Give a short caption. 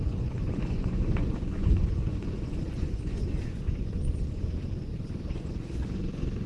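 Wind buffeting a bike-mounted action camera's microphone, over the rumble of bicycle tyres rolling on a rough, cracked concrete lane.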